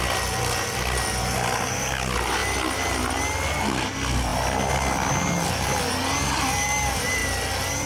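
Radio-controlled model helicopter flying: a steady high-pitched engine and rotor whine that wavers slightly up and down in pitch as it manoeuvres.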